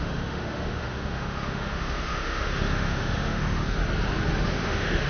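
A motor vehicle approaching along the street, getting louder and closest near the end, over a steady low traffic rumble.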